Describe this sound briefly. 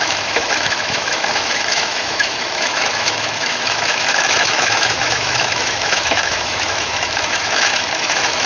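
Bicycle rolling along an asphalt path: steady tyre and rushing noise with constant small clicks and rattles from the bike.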